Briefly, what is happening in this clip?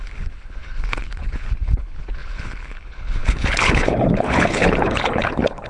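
Water rushing and rumbling as a rider slides down an enclosed water slide tube, with the handheld camera knocking against the slide.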